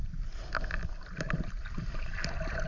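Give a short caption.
Underwater sound at a diver's camera: a muffled, continuous rush of moving water with many short clicks and knocks as the diver swims and digs at the bottom.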